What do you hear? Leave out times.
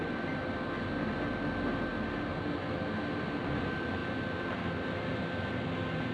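Herz Planon automatic hot-air overlap welder running along a PVC tarpaulin seam: its hot-air blower gives a steady hiss with a steady motor whine.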